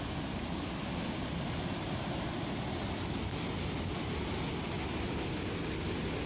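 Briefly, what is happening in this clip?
Steady rush of a rocky mountain stream tumbling over cascades.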